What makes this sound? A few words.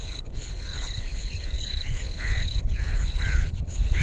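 crow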